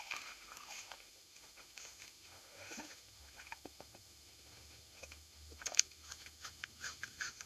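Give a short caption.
Close-miked eating: a person chewing and biting into poori and curry.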